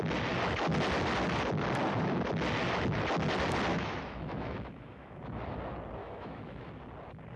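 Artillery barrage: loud gunfire and shell bursts that crash in suddenly and run on densely for about four seconds, then settle into a lower, rolling rumble.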